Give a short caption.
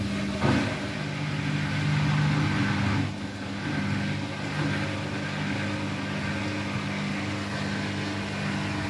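Beko WTK104121W front-loading washing machine on its final spin: the motor and drum give a steady hum.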